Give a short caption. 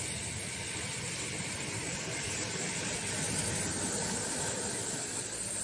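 A steady mechanical rumble with a hiss over it, engine-like, holding level throughout.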